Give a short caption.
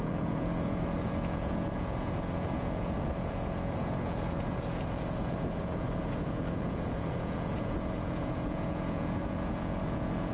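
Honda FourTrax Foreman ATV engine running at a steady cruise, its pitch drifting only slightly, over a constant rush of wind and tyres on the dirt road.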